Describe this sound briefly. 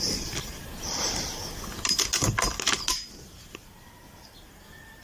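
A string of sharp mechanical clicks from handling an air rifle and its scope.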